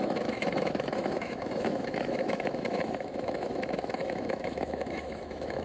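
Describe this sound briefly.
Small hard wheels of a kick scooter rolling over hexagonal paver stones, a continuous rumbling scrape that swells and eases with speed.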